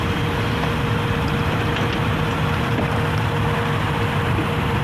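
Steady outdoor background noise: a low rumble with a constant hum, and a couple of faint ticks midway.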